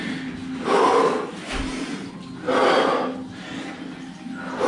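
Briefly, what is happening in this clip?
Heavy breathing from someone doing Bulgarian split squats.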